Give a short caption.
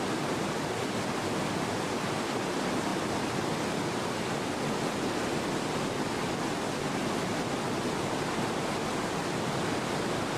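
Whitewater mountain stream rushing over boulders, a steady, unbroken noise.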